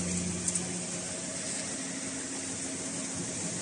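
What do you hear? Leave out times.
25SC seed-cleaning machine running as it cleans seed, giving a steady machine hum.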